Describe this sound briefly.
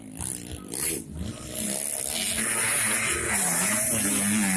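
Dirt bike engines revving hard as motocross bikes ride past on a dirt track, the pitch rising and falling with the throttle.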